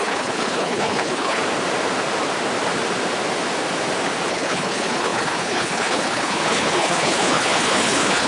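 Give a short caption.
Steady rush of the gorge's stream (the Hășdate) flowing over rocks.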